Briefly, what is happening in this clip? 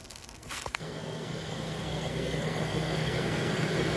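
Steady hum from the engine bay of a 1999 Mercury Grand Marquis running with its hood up and headlights on, growing gradually louder.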